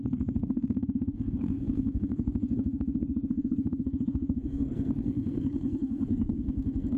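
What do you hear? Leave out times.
Trail motorcycle engine running steadily at low revs on a rough dirt track, close to the microphone, with small throttle changes and knocks and rattles from the bike over the ground.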